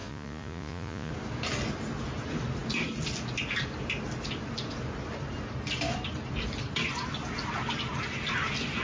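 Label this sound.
wok ladle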